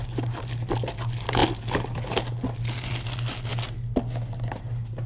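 Clear plastic shrink wrap crinkling and tearing as it is peeled off a trading-card blaster box, with many small crackles and clicks.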